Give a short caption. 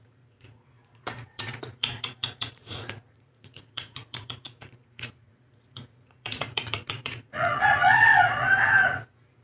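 Boiled egg shell crackling and clicking in small bursts as it is peeled by hand.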